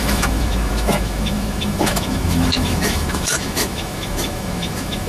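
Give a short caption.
Small hand sculpting tools working a clay figure: faint scraping with scattered sharp clicks.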